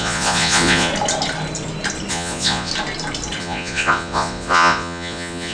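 Water draining and dripping through a stainless-steel colander of freshly rinsed flattened rice into a steel bowl below, with a sharp knock about four and a half seconds in and another near the end.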